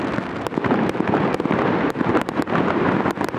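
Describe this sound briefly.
Fireworks display.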